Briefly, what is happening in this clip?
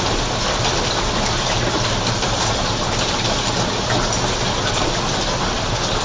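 Steady rain falling, an even hiss with scattered single drops ticking close by.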